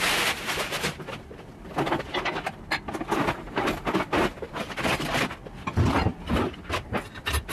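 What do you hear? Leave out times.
Irregular rustling, knocking and light clatter of household clutter being handled and moved during tidying, with scattered short clicks and louder stretches of rustling.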